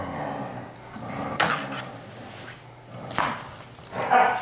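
Hands handling a lamp's cord, plug and inline switch, with rustling and a few sharp plastic clicks, about one and a half seconds in and again about three and a half seconds in.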